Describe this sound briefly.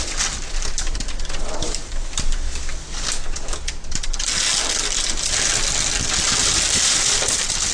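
Shipping packaging being handled.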